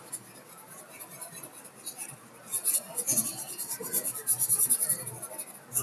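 Felt-tip marker scratching on paper in quick short strokes as a small circle is coloured in, faint, starting a little before halfway through; near silence before that.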